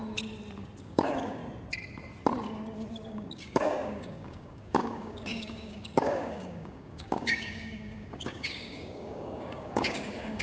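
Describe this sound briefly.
Tennis rally on a hard court.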